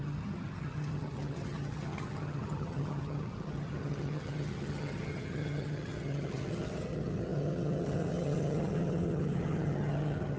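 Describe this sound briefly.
Motor vehicle engines running.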